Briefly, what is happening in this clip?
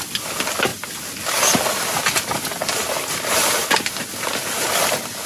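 Firewood being split into kindling: a run of sharp wooden knocks from hatchet strikes.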